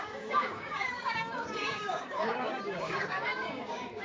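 Several people talking and calling out at once, with children's voices among them.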